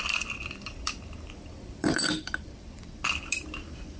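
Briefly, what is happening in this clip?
Ice cubes dropped into a glass tumbler.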